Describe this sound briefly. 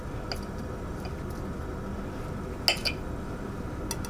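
Chef's knife chopping shallots on a wooden cutting board.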